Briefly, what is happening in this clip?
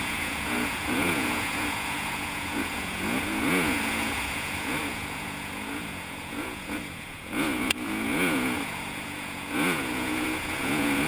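Dirt bike engine running under way on a trail, revving up and down in repeated rising and falling sweeps.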